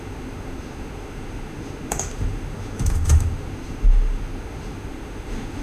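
A few scattered keystrokes on a computer keyboard, with short clicks about two and three seconds in and a duller knock about four seconds in.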